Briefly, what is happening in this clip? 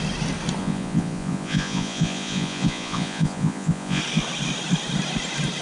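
Spinning reel cranked on a lure retrieve.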